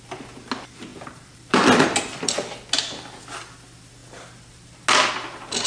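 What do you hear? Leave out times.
Hands working at engine-bay hoses and fittings on an Audi B5 S4: irregular clicks, knocks and rattles as parts are handled and pried loose, with a few louder knocks spread through.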